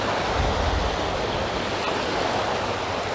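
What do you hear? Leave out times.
Steady rushing of flowing stream water, an even hiss-like wash with no change in level.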